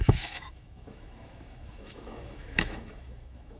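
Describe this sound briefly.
Handling noise on a phone's microphone: rubbing with three sharp knocks.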